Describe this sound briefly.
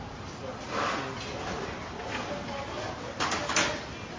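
Busy commercial kitchen: dishes, plates and metal pans clinking and clattering again and again, with several louder clatters, over background voices and a steady low hum.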